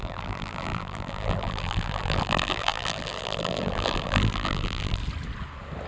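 Wind noise on the microphone over shallow lapping water, with a run of splashes about halfway through from a hooked snook thrashing at the surface.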